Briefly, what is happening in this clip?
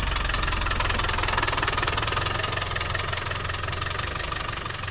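Land Rover Defender TD5's diesel engine running under way.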